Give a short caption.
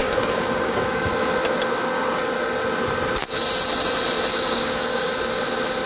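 TIG welding arc on steel auto-body sheet metal, with filler rod being fed into a trim hole: a steady hiss.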